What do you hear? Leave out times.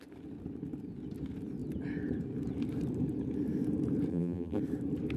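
Plastic wheels of a three-wheeled Y Glider Deluxe kick scooter rolling over cracked asphalt.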